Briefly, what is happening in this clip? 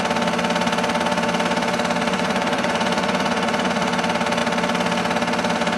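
Film-loop projector running: a steady motor and fan hum with a mechanical whir.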